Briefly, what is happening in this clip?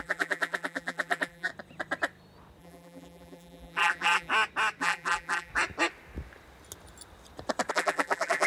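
Three runs of rapid mallard quacks.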